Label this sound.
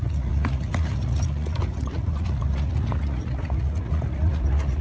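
horse hooves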